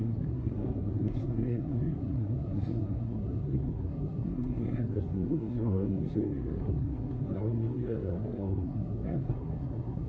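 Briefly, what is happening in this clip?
Steady road and engine drone heard inside the cabin of a moving car, with a man's voice speaking at times over it.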